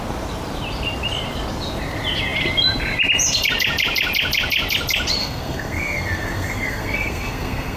Heidekampweg, Berlin - Nightingale in bush nearby
Berlin, Mauerweg (former Berlin Wall area), a nightingale is singing in the bush two meters away, very umimpressed by pedestrians and cyclists
(Sony PCM D50)